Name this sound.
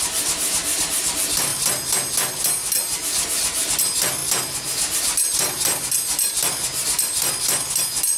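power hammer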